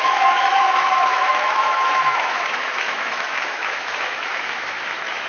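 Audience applauding at the end of a stage number, the clapping slowly fading.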